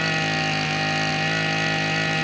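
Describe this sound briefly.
Maru two-stroke brush-cutter engine running.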